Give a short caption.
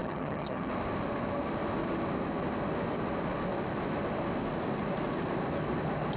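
Distant freight train rolling across a steel trestle.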